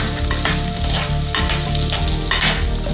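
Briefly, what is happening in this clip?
Sliced onions frying in hot oil, sizzling, while a metal spoon stirs them and clicks and scrapes against the pot.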